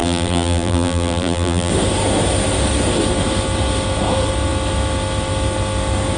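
Hormann WA300 R S4 operator motor running steadily with a low hum, winding the aluminium slats of a Decotherm A SB industrial roller door up onto its drum as the door opens.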